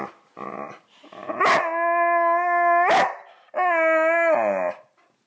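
Boxer dog 'talking' to demand attention: a couple of short grumbling growls, then two long, steady-pitched howls, the second sliding down in pitch as it ends.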